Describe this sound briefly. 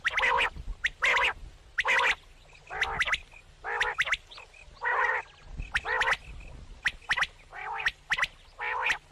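Common quail calling.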